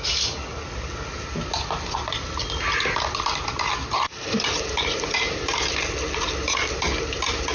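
Metal spoon scraping and clinking against a stainless steel cup as ground ginger, garlic and green-chilli paste is scraped into a pressure cooker. Irregular sharp clicks begin about two seconds in, over onions sizzling in the cooker.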